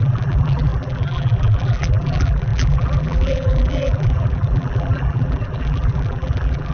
Bosporus tour boat and ferry terminal near the Galata Bridge